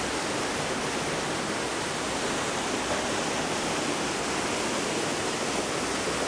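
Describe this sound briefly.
A shallow mountain river rushing over rocks and small cascades in a rock gorge, a steady loud rush of water.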